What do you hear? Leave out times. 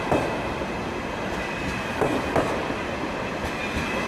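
KTX-I high-speed trainset rolling slowly past.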